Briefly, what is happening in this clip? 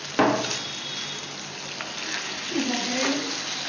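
Chicken gravy sizzling steadily in a kadai.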